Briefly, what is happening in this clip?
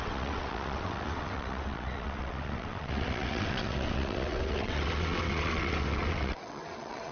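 Road traffic on a city street.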